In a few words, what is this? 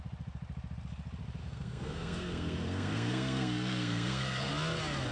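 motorcycle engine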